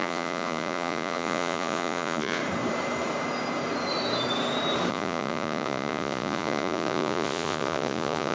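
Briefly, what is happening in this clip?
Inside a running R68 New York subway car.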